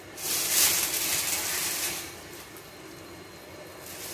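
Rustling hiss of crisp fried onions being sprinkled by hand over a bowl of pasta, once for about two seconds and again near the end.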